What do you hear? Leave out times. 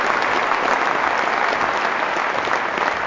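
Audience applause: many people clapping steadily.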